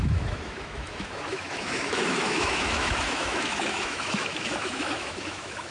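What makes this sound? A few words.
water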